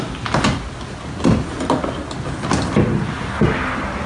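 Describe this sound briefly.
A series of irregular sharp plastic clicks and taps as a plastic trim pry tool works at the clips of a Dodge Charger's dash speaker grille.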